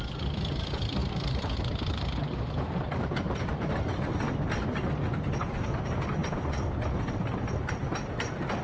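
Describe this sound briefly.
Wooden roller coaster train climbing its chain lift hill.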